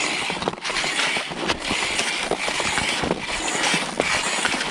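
Short skis fitted with climbing skins scraping and shuffling uphill over groomed corduroy snow, with poles crunching into the snow in a steady stride rhythm. The skins are holding: the skis do not slide back on the steep slope.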